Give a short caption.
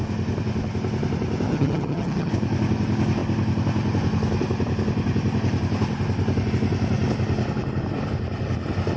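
Express passenger train running at speed, heard from inside the coach.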